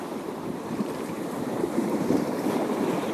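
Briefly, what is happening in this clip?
Sea waves washing against a rocky shore, the wash swelling and easing, with wind buffeting the microphone.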